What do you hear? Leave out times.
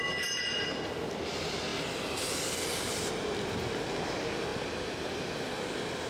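Oxy-fuel cutting torch on a pipe cutting and beveling guide, just lit, its flame hissing.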